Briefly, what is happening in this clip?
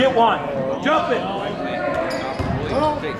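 A basketball bouncing on a hardwood gym floor during play, with spectators shouting and talking throughout.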